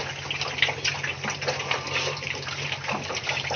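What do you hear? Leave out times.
A litter of piglets eating from a shared feeding pan: irregular wet smacking, slurping and clicks of many mouths at once. A steady low hum runs underneath.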